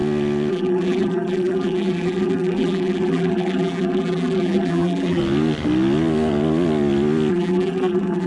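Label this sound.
motor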